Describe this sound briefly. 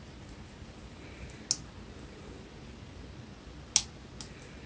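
Dimple pick working the pins of an IsraLock dimple padlock.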